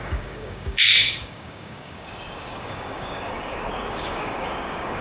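A short loud hiss-like whoosh about a second in, fading within half a second. Then faint outdoor ambience with a few faint bird chirps.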